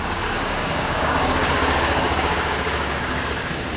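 A motor vehicle passing by: a rushing engine and road sound that swells to a peak about halfway through and then fades, over a steady low hum.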